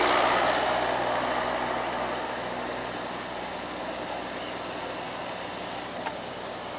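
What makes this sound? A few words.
bus engine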